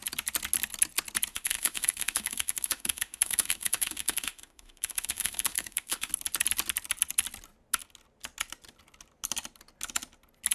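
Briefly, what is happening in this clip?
Fast typing on an IKBC F108 mechanical keyboard with Cherry MX Blue clicky switches.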